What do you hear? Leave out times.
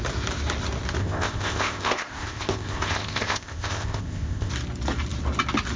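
Latex balloons squeaking and rubbing as gloved hands twist and wrap them together, in short, irregular creaks over a steady low hum.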